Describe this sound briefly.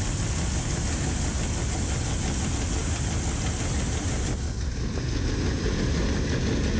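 Tractor-mounted wheat combine harvester, a tractor whose drive runs the threshing machine, running loudly and steadily while threshing, with threshed wheat pouring from its outlet.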